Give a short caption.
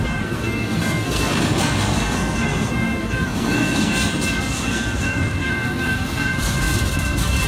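BNSF double-stack intermodal freight train rolling steadily past at close range: a continuous low rumble with the clatter of wheels over rail joints and the crossing. A grade-crossing bell rings steadily over it.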